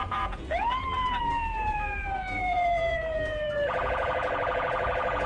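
Police car siren: a wail that sweeps up about half a second in and then slides slowly down, then switches near the end to a fast pulsing warble, over a steady low rumble.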